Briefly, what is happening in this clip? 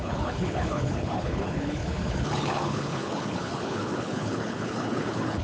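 Busy street ambience: a steady rumble of traffic with scattered voices of passers-by talking in the background.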